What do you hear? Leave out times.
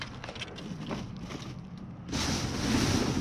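Gloved hand rummaging through garbage bags in a dumpster: plastic bags rustling and crinkling, with scattered knocks and bumps.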